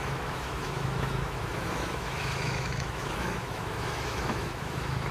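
Domestic cat purring steadily close to the microphone, the low purr swelling and easing every couple of seconds with her breathing, over the soft rustle of her fur being rubbed and brushed.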